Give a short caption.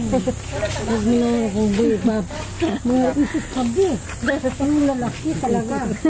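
Several people talking in short, lively phrases, with a steady high hiss underneath.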